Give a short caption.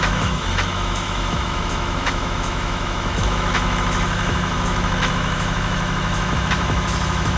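Case CX60C mini excavator's diesel engine running steadily while its boom and bucket are worked.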